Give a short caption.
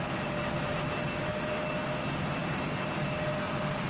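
Steady, unchanging roar of airport noise with a constant droning hum, heard from behind the terminal glass.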